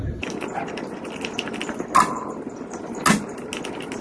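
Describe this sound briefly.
A silicone spatula scraping and stirring thick pancake batter in a stainless steel mixing bowl.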